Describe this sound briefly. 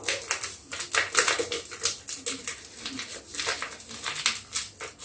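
Packet of dry baker's yeast crinkling and rustling as it is shaken and scraped empty into a glass jug, in a faint run of quick, irregular ticks.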